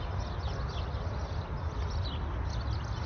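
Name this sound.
bird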